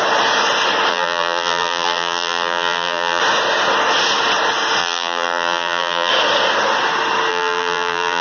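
Shop vac running steadily with a whine, vacuuming plastic milling chips off a model locomotive shell; the whine starts to drop in pitch at the very end as it is switched off.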